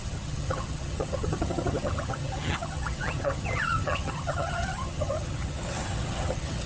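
Guinea pigs under a blanket making a quick series of short, faint squeaks and chirps, busiest in the middle, with soft fabric rustling as they move.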